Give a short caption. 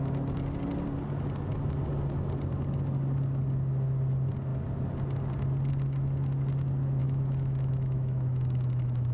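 2010 Mazda 3's four-cylinder engine droning through its Corksport dual aftermarket exhaust, heard inside the cabin while cruising.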